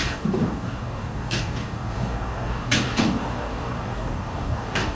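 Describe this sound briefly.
A cat leaping at a laser dot.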